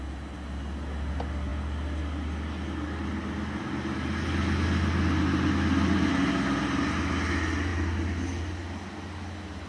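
Diesel locomotive going past, its engine and wheel noise growing louder to a peak about halfway through and then fading, over a steady low hum. Both stop abruptly near the end.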